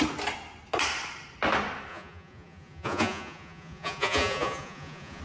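Kitchen drawers being opened and metal cookware clanking as a pan is lifted out of a drawer of pots and lids: a string of sharp knocks and clatters, the loudest about one and a half seconds in.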